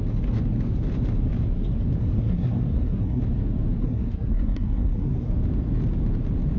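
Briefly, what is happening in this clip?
Steady rumble of an airliner's engines and rushing air heard inside the passenger cabin.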